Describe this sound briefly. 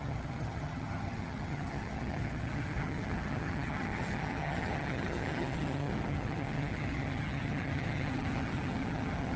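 Road traffic on the street beside the bridge.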